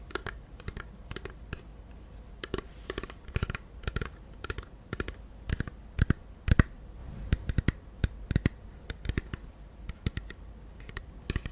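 Fingers and nails tapping and clicking on a frosted plastic Etude House toner bottle and its plastic cap, close to the microphone. The taps come in an irregular run of a few per second, the loudest about two-thirds of the way through.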